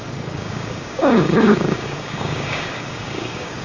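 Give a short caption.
Domestic cat purring softly and steadily.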